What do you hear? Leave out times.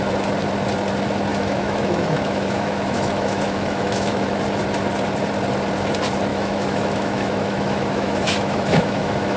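Flat rice noodles (kway teow) frying in a nonstick pan.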